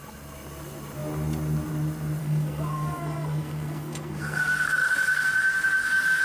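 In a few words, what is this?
steam whistle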